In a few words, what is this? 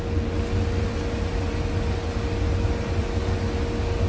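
masking tape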